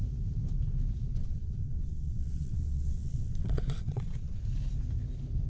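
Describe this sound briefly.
Car driving on a rough dirt road, heard from inside the cabin: a steady low rumble of tyres and engine, with scattered knocks and clicks from the uneven surface.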